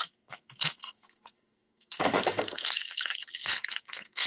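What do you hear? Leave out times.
A foil trading-card pack wrapper being torn open and crinkled by hand.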